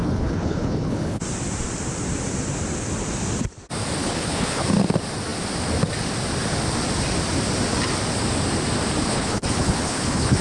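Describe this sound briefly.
Steady rush of whitewater rapids close by.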